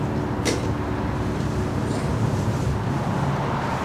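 Steady low rumble of street traffic, with a single sharp click under a second in. The last sustained keyboard notes fade out over the first two seconds.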